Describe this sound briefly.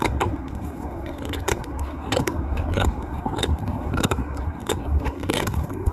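Folding knife blade carving a wooden stick: many quick, irregular scraping cuts with small cracks as chips break off.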